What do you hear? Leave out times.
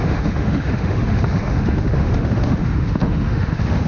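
Wind buffeting the microphone of a handlebar-mounted camera on a mountain bike ridden fast down a gravel track, with the tyres and bike rattling over the stones in a constant clatter.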